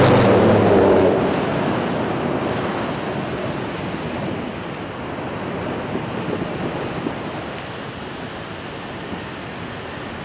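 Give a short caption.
Steady wind rush on the microphone of a camera carried aloft by a kite.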